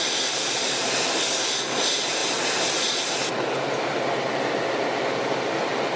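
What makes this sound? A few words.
airbrush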